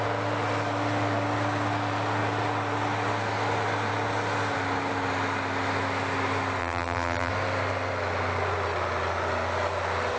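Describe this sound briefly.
Ford 9700 tractor's turbocharged six-cylinder diesel running steadily under load, pulling a five-bottom moldboard plow through the ground.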